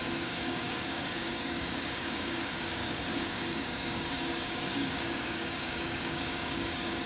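Brother TC324 drill and tapping center running with a steady hiss and faint hum while its Y axis is jogged.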